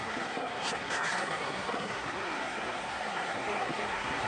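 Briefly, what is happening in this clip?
Auto-rickshaw's small engine running as it drives along in traffic, heard from inside the open cab with road and passing-traffic noise.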